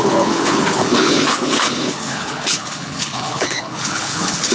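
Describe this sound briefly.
Sounds of a store checkout: a machine whirring in three short buzzing spells, amid clicks and knocks of items being handled.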